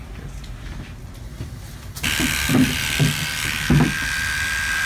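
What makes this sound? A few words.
hair clippers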